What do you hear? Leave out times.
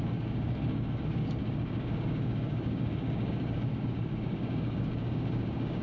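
A car driving at a steady speed, heard from inside the cabin: a steady low engine hum under even road and tyre noise.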